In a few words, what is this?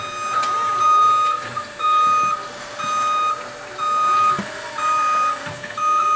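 backup alarm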